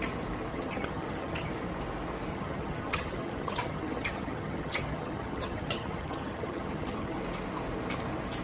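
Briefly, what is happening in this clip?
Close-up chewing and biting of fresh lettuce and grilled pork barbecue: irregular, crisp crunches and mouth clicks, faint over a steady hiss.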